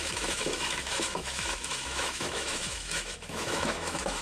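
Plastic bubble wrap crinkling and rustling as it is pressed into a small cardboard box, with light scraping and clicks from the box's flaps being handled.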